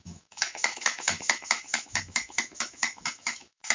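Pump-mist bottle of makeup setting spray sprayed in a rapid run of short spritzes, about six a second, misting the face to set the makeup.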